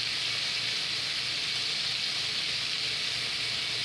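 Flour-coated chicken strips frying in hot oil in a skillet: a steady, even sizzle.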